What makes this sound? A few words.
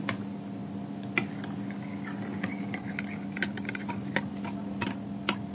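spoon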